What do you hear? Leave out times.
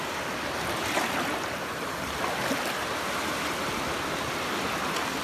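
Small waves washing in and out over sand in shallow water: a steady rush of surf.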